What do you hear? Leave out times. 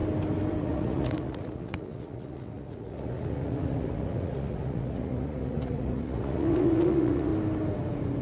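Diesel engine of a Peterbilt semi truck heard from inside the cab while driving.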